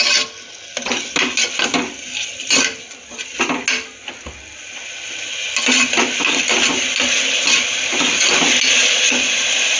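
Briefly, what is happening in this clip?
Metal spoon stirring chopped onion and tomato frying in a pressure cooker: repeated clicks and scrapes of the spoon against the pot over a sizzle.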